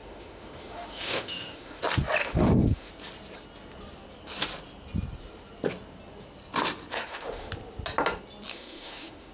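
Kitchen handling sounds: a knife knocking on a cutting board and utensils clinking, irregular separate knocks with a heavier thump about two seconds in.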